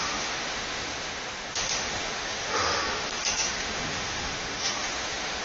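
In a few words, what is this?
computer mouse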